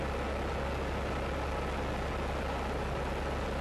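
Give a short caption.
Helicopter in flight, loud and steady: a deep rotor and engine rumble with a thin, steady high whine over a constant rush of air.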